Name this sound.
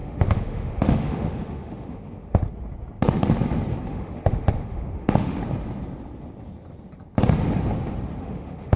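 fireworks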